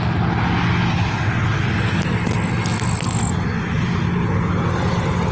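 Distant Massey Ferguson combine harvester running steadily as it harvests: a low drone. A few sharp clicks come about two to three seconds in.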